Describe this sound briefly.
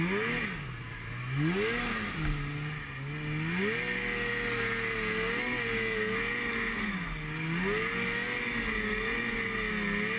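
Two-stroke snowmobile engine working through deep snow.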